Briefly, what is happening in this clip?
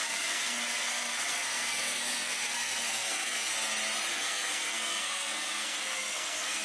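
Homemade dough mixer running steadily, its electric motor whining as the hook kneads dough in a stainless steel bowl. The hum holds one pitch.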